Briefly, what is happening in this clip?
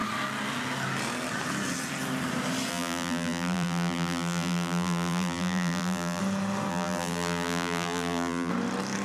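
Several banger-racing cars running hard on a tarmac oval, their engines revving up and down, with tyres skidding and squealing as the cars slide and spin.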